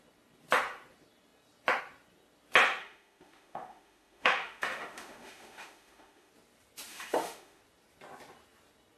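Kitchen knife chopping the ends off raw carrots on a wooden cutting board: about seven sharp, separate chops, roughly one a second, with a short pause in the middle.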